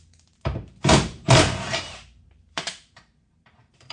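An aluminum bumper crash beam knocking against the car body as it is worked loose and pulled off its mounts: five separate knocks, three of them loud, the last near the end.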